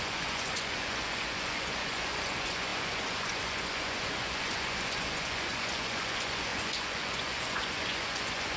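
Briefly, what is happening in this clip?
Steady rain falling on the forest's leaves: an even hiss with scattered sharper drip ticks.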